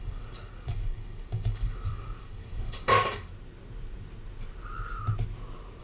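Scattered light clicks of a computer mouse and keyboard, with a brief louder noise about three seconds in.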